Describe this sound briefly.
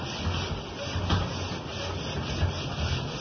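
Whiteboard eraser wiping marker writing off a whiteboard: faint, repeated rubbing strokes as it is swept back and forth across the board.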